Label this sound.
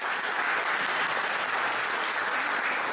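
audience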